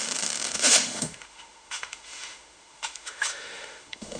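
Folding handlebar mechanism of a Wo Long C1 Plus electric scooter being handled: a scraping rustle for about the first second, then scattered light clicks and knocks.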